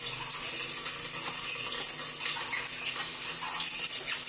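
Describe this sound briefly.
A steady hiss, with a few faint squelching clicks from hands kneading raw minced meat with onion, breadcrumbs and spices in a plastic bowl.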